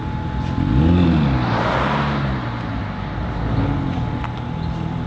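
Porsche 911 GT3 RS's naturally aspirated flat-six engine revved twice while the car rolls slowly. A quick rev rises and falls about half a second in and another comes near the end, with a steady low rumble between.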